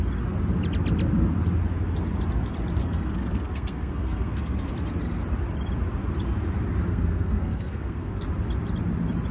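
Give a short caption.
Small songbirds giving scattered short chirps and calls.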